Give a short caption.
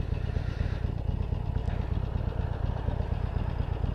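A 2009 Harley-Davidson Sportster 1200 Low's V-twin engine idling steadily while the bike stands still.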